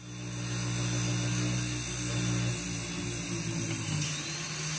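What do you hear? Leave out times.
Electric wet tile saw cutting concrete pavers.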